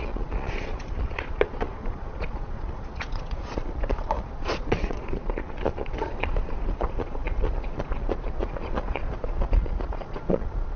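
Close-up eating sounds of soft cream sponge cake: wet chewing and mouth clicks, with an occasional metal fork scraping and tapping the plate.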